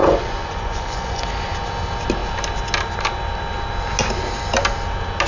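Scattered light clicks and taps of a clear plastic centrifuge disposable and its tubing being handled in the centrifuge bowl, the sharpest click about four seconds in. A steady faint hum runs underneath.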